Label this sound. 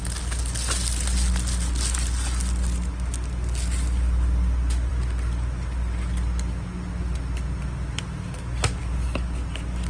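bubble wrap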